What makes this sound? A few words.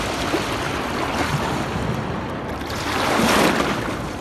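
water waves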